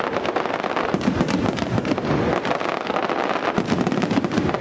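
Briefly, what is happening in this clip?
Aerial fireworks display by La Rosa International Fireworks: a dense, continuous barrage of overlapping shell bursts and crackle, with no let-up.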